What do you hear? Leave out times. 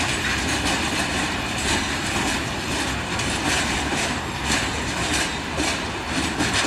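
Freight train of flat wagons rolling past, the wheels clattering over the rail joints in a steady rhythm.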